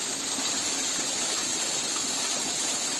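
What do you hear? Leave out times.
Small waterfall splashing down between boulders into a rocky stream pool: a steady rush of falling water.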